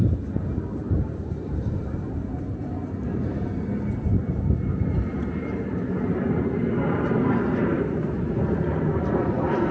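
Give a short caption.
Town street ambience heard while walking: a steady low rumble with voices of people nearby.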